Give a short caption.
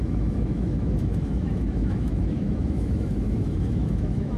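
Steady jet airliner cabin noise on approach: a constant low rumble of the engines and airflow, heard inside the cabin.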